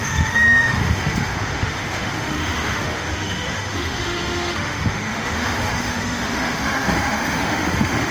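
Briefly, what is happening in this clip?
Road traffic: motor vehicles, a truck among them, running and passing in a steady rumble.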